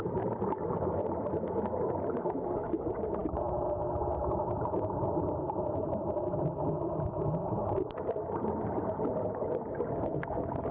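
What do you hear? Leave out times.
Underwater sound picked up through a camera housing: a steady hum with gurgling and ticking of air bubbles exhaled from a diver's surface-supplied regulator.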